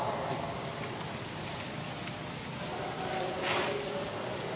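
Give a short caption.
Steady, high-pitched drone of insects.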